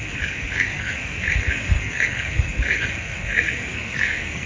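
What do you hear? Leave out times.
Keel-billed toucan singing.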